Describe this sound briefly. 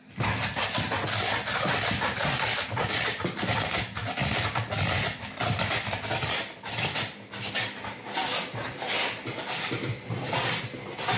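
Raw pumpkin flesh scraped into shreds with a knife.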